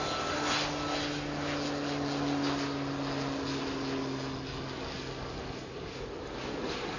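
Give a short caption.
Short 360's twin Pratt & Whitney Canada PT6A turboprops and propellers running at power for takeoff.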